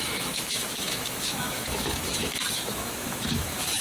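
Pokémon trading cards being gathered up and handled on a cloth-covered tabletop: faint scattered clicks and light rustles of card stock.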